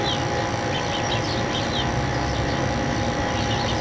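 Outdoor background: a steady drone with faint, scattered bird chirps over it.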